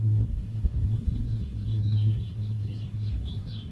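A bird sings a quick phrase of about ten short high chirps, starting a little after a second in, over a steady low rumble.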